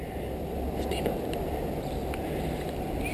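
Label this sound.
ambience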